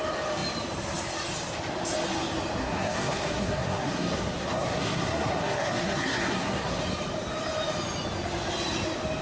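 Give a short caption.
Norfolk Southern intermodal freight train's empty double-stack well cars rolling past: a steady rumble of steel wheels on rail.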